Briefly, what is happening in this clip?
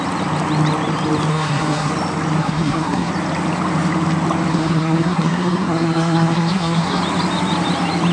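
Small birds twittering in short high runs over the faint steady wash of a flowing river, with a low steady hum underneath that slowly swells and fades.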